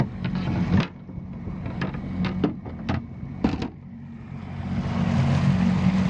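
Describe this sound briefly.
Suzuki 40 outboard motor running steadily at cruise, with water rushing along the hull.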